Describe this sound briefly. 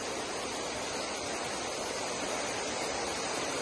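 Flood-swollen river rushing and churning through the piers of a road bridge: a steady roar of water.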